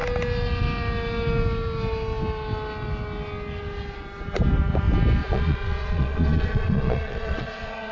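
Radio-controlled model airplane's motor running with a steady high whine that slowly drops in pitch, over a gusty rumble of wind on the microphone.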